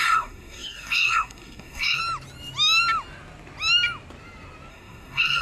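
Kitten meowing repeatedly: a series of short, high-pitched meows, roughly one a second, each rising and then falling in pitch.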